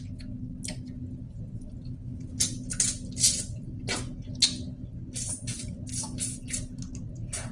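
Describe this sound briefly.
Close-up eating sounds: a metal spoon clicking and scraping in a plastic rice container, fingers picking apart a vinegar-stewed tuna head, and chewing.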